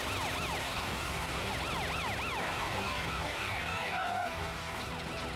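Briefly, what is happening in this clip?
Police car siren in a fast yelp.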